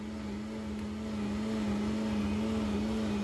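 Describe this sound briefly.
Electric blender running steadily at one pitch, puréeing the mole sauce of raw tomato and garlic.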